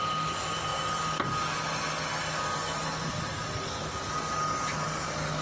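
Steady drone of ship machinery, with a constant high whine over a low hum.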